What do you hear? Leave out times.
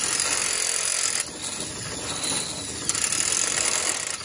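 Cordless drill running in repeated bursts, driving a long extension bit deep into the foam-and-fiberglass hull of a boat.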